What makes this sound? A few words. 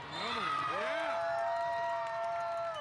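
voices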